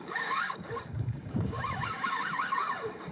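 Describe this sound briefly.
Large spinning reel working under the load of a hooked kingfish.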